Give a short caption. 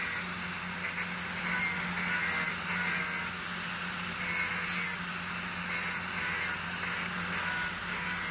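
Electric angle grinder running steadily, its disc grinding against the steel backing plate of a car brake pad, the noise wavering slightly as the pad is pressed to the disc.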